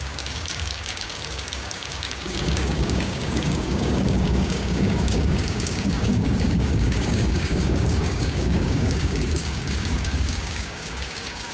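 Steady rain falling and dripping on wet pavement, with a long roll of thunder that starts about two seconds in, swells, and fades away near the end.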